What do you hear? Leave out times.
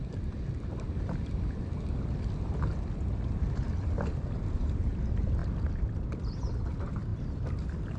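Wind buffeting the microphone as a steady low rumble, with a few faint ticks over it.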